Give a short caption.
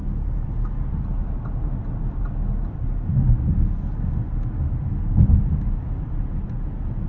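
Cabin noise inside a 2023 Bentley Flying Spur Speed cruising on a freeway: a steady low rumble of tyres and its twin-turbocharged W12, well muted by the insulation. A few brief low thumps stand out.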